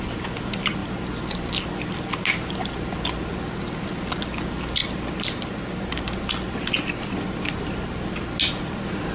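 Close-miked mouth sounds of eating chicken wings: scattered wet clicks and smacks as meat is chewed and sucked off the bones and fingers are licked, a few of them sharper and louder, over a faint steady low hum.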